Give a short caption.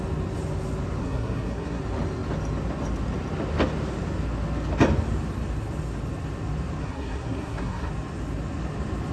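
Steady diesel engine rumble of a Hitachi ZAXIS 210K hydraulic excavator.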